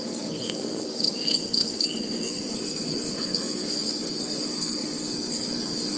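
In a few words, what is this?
insects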